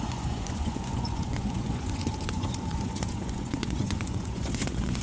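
Wood campfire crackling and popping over a low rumble, with a faint steady whine that fades out about four and a half seconds in.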